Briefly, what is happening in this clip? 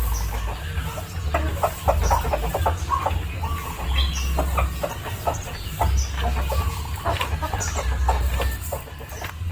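A flock of young roosters clucking and calling as they feed, with many small pecking ticks as they pick at dry feed of pellets and rice on the ground.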